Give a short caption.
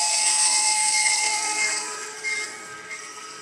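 G-scale model train running close by with a high rushing noise, while a locomotive's sound unit sounds a long, steady multi-note horn.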